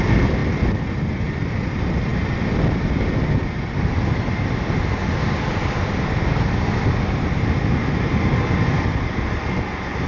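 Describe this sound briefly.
Steady low rumble of a turntable slowly turning a KiHa 121 series diesel railcar.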